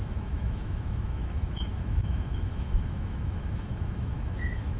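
Computer mouse clicks: one at the start, two close together a little under two seconds in, and a faint one shortly after, over a steady high-pitched hiss.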